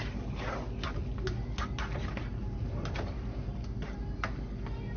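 White plastic spatula and fork tossing stir-fried rice noodles and vegetables in a nonstick frying pan, making irregular clicks, taps and scrapes against the pan.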